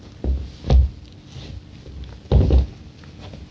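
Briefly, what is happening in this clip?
A socked foot stepping and pressing into a Nike Air Force 1 leather sneaker, making a dozen or so irregular dull thumps and knocks.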